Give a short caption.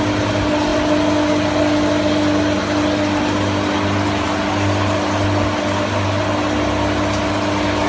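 Steady electrical hum of running aquarium equipment: a low buzz with several steady tones over a hiss, not changing.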